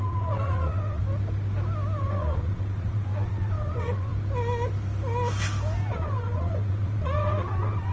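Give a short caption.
Newborn Labrador retriever puppies squeaking and whimpering in thin, high, wavering cries that come one after another and often overlap. A steady low hum runs underneath.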